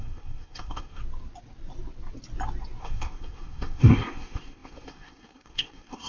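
Spoon and fork tapping and scraping against a stainless steel mixing bowl and a plate, a run of light, irregular clicks, with eating sounds. A brief voiced hum comes about three and a half seconds in.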